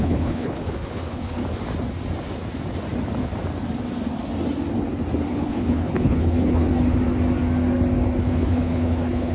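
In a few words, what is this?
motorboat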